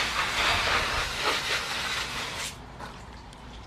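Water spraying from a pistol-grip garden hose nozzle, a steady hiss that stops about two-thirds of the way in.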